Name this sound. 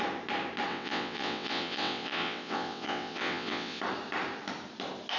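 hammer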